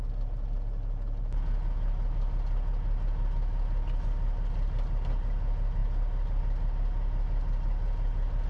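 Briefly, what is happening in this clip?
Heavy diesel engine of a Peterbilt 379 semi truck idling, heard from inside the cab.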